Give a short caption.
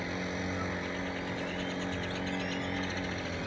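Small boat's outboard motor running steadily, its pitch dipping and rising a few times.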